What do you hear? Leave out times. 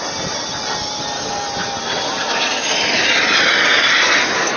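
Electric angle grinder running with a paint-stripping disc, scouring old paint off steel tubing with a steady high whine and hiss.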